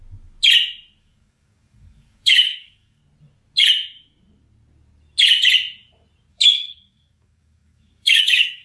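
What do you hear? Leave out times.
Budgerigar (budgie) chirping.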